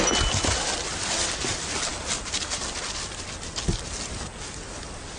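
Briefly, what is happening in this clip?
Hatchet splitting firewood on a chopping block.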